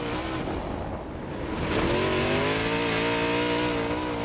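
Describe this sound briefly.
A dirt-track modified's V8 engine heard from inside the cockpit, running hard down the straights.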